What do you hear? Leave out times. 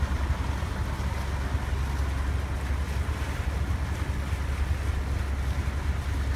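Steady low rumble of a boat under way, with wind buffeting the microphone and water washing past.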